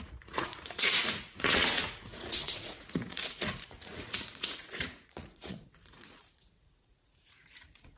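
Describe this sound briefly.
Thick glossy slime squeezed, folded and pressed by hand, giving irregular wet squelches, clicks and crackling pops in clusters, with a couple of short quieter pauses.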